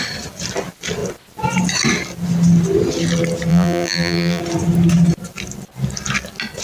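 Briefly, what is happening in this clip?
A metal spoon stirs chopped tomato, onion and parsley in a ceramic bowl, making wet squelching with irregular clinks and scrapes against the bowl.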